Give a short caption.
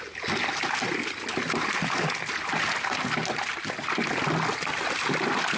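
Irregular splashing and dripping of water as live fish are picked by hand out of a fishing net in shallow water and dropped into plastic drums of water.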